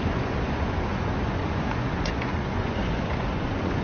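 A small car's engine running at low revs, a steady low rumble with outdoor background noise, as the car is manoeuvred slowly in reverse at walking pace.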